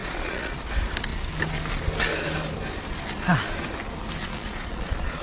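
Mountain bike rolling along a leaf-covered dirt trail: a steady low rumble of tyre noise and wind on the mic, with scattered clicks and rattles from the bike.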